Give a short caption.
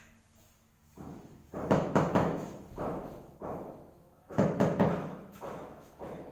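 Rubber mallet tapping large ceramic floor tiles down into their mortar bed to set them level.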